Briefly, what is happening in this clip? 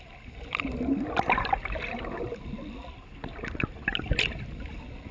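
Muffled underwater sound heard through an action camera's waterproof housing: an irregular low rumble of moving water.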